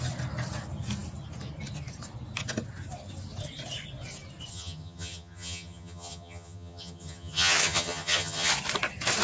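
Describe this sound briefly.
Rustling and scraping as hands handle a potted clump of grassy plant, its leaves and the soil around its base, in many short bursts.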